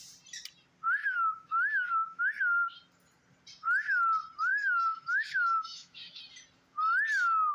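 Loud, clear whistled notes, each rising and then falling in pitch, given in quick groups of three with a pair near the end, and faint bird chatter in between.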